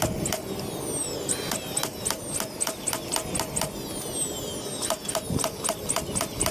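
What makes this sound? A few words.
nail gun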